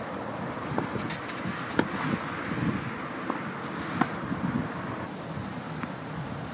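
A tennis ball struck hard on a serve right at the start, then a short rally of sharper ball hits and bounces, the loudest about one and a half and four seconds in, over steady wind noise on the microphone.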